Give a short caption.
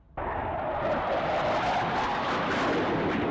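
Low-flying RAF military jet passing.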